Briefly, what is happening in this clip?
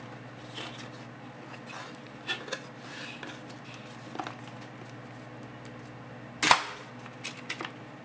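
Cardboard lens packaging and paper cards being handled: irregular rustling, sliding and light knocks.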